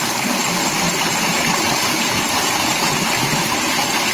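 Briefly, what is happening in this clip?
Steady rush of a shallow rocky stream, water running over and between boulders.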